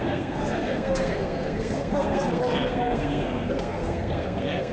Plaça de la Revolució
People having nice time in a square in the district of Gracia, Barcelona, during night.
Barcelona, Spain, 7 January 2011